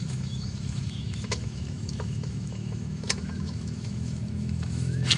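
Four sharp, irregularly spaced clicks as small fish are picked from a net and dropped into an aluminium bowl, over a steady low hum. Faint bird chirps now and then.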